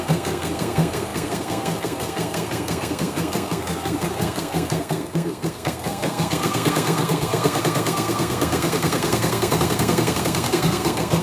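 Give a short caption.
CNY E900 computerized embroidery machine stitching at speed on a test run after repair: a rapid, even needle clatter over a whine that steps up and down in pitch as the machine runs.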